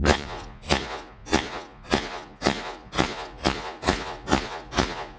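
Glock 45 9mm pistol firing about ten shots at a steady pace of roughly two a second, the first nearly half a second in.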